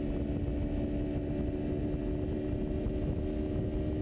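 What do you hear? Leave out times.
Kawasaki Ninja 250's parallel-twin engine pulling at freeway speed under heavy wind rush on the camera, its note climbing slowly.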